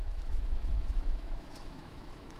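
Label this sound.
wind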